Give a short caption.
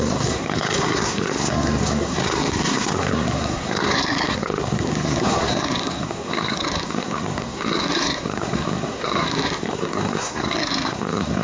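Domestic cat purring steadily and softly close up.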